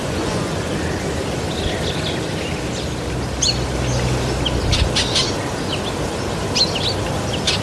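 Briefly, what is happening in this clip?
Small birds chirping in scattered short calls over a steady low background rumble.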